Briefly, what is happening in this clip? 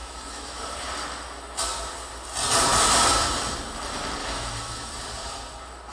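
Harsh noise performance: a dense, distorted wall of amplified noise from contact-miked chains and sheet metal.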